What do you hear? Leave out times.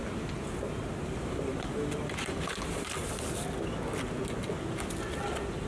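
Yeast sachet crinkling and plastic measuring spoons clicking as instant yeast is spooned out.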